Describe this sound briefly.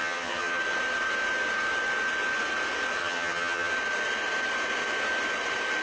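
Hand-held hair dryer running steadily: a constant rush of air with a steady high whine. It is drying freshly applied relief texture paste.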